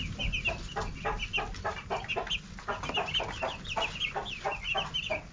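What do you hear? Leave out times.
A brood of 10-day-old broiler chicks peeping steadily: many short, high chirps overlapping, broken by a few sharp knocks.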